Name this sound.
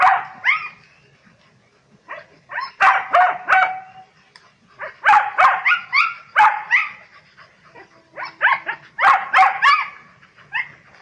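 dog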